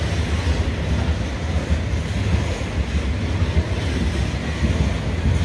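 Freight train of hopper wagons rolling past, a steady low rumble of wheels on rail, with wind buffeting the microphone.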